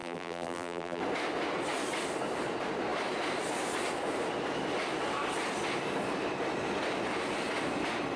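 Bombardier R142 subway train running into the station alongside the platform, with steady loud rolling noise and wheels clicking over rail joints.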